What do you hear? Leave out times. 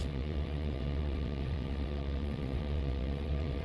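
Cabin sound of an Embraer E175's twin General Electric CF34 turbofans: a steady whine and rumble while the jet rolls onto the runway.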